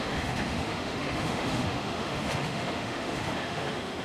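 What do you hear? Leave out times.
Freight container train passing at speed, its wagon wheels clattering over the rail joints in a steady clickety-clack with a high ringing whine from the wheels.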